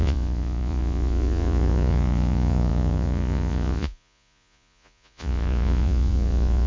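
Old newsreel film soundtrack noise: a steady low hum and hiss with a fine regular ticking, and sharp clicks about half a second in and just past the middle. Right after the second click the track drops out to near silence for about a second, then the hum comes back.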